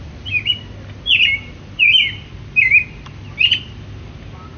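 A bird calling: a series of five short chirps, less than a second apart.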